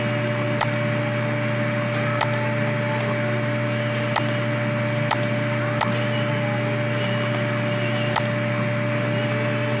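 Computer mouse button clicking six times at uneven intervals, sharp single clicks over a faint steady electrical hum.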